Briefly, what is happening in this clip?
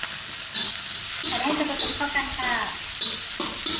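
Diced vegetables sizzling in hot oil in a steel wok.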